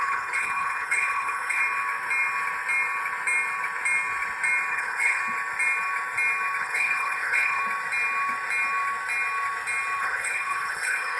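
Sound-equipped HO scale model of an SDL39 diesel locomotive: the engine sound runs steadily under a bell ringing about twice a second, with a steady high tone.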